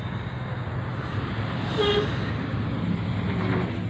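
A steady low hum, with a brief higher tone about two seconds in.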